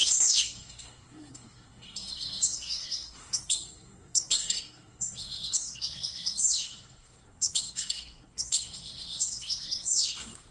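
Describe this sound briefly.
European goldfinch singing.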